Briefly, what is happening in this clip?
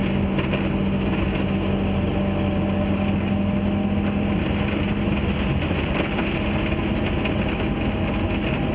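Scania N230UD Omnicity bus under way, heard from inside the passenger saloon: its five-cylinder diesel engine running, with road noise and interior rattles throughout.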